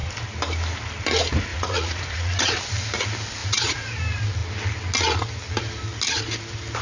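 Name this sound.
wok stir-frying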